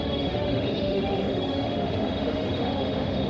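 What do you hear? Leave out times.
Backhoe loader's diesel engine running steadily as its hydraulic arm lifts and swings the bucket.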